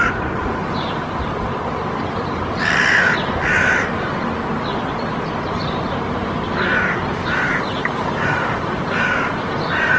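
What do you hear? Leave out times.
A pair of hooded crows calling repeatedly in short runs of caws, scolding a dog that is near their fledgling, which has left the nest but cannot yet fly.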